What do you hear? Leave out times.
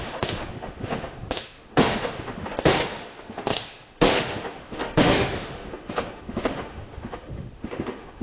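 Aerial fireworks bursting.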